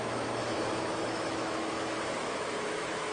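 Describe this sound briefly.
Heavy trucks' diesel engines running, a steady loud drone as they pass on a hill road.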